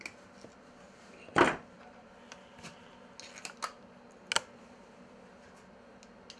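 Small spinning-reel parts and tools clicking and tapping as the reel is handled and put back together: scattered sharp clicks, the loudest about a second in and another about four seconds in.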